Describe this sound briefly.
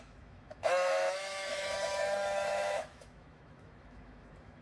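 Battery-powered handheld strapping tool working a plastic strap: a motor whine that falls in pitch as the strap is pulled tight.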